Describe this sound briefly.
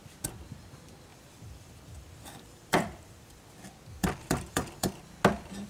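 Cleaver chopping on a thick round wooden chopping block: sharp knocks in irregular clusters of a few quick strokes, with pauses between them and a slight metallic ring on the hardest strokes.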